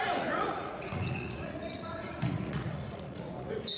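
Basketball game on a gym's hardwood court: a ball bouncing and several short, high sneaker squeaks, with spectators shouting.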